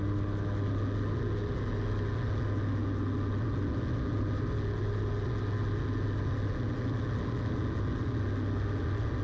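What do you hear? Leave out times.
Rotax 582 two-stroke twin engine and propeller of a homebuilt float-equipped gyroplane running steadily in flight, with a constant low engine note.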